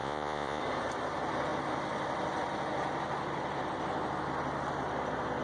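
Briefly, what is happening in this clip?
Steady low running of a heavy diesel truck engine at idle, mixed with the even noise of road traffic.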